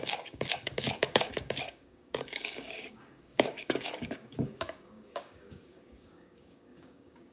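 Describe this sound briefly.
A utensil clicking and scraping against a plastic mixing bowl as slime is stirred in quick strokes.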